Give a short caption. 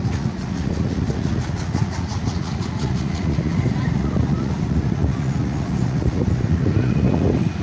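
Steady low rumble of a motor vehicle moving along a street.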